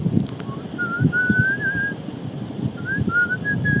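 Someone whistling a slow, wandering tune in two phrases, the second climbing a little higher than the first.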